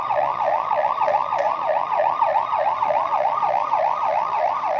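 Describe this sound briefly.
Sirens sounding for an earthquake-and-tsunami drill.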